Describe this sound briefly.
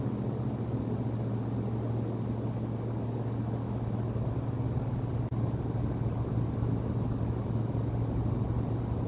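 Steady low rumble, even and unbroken, with no distinct calls or knocks.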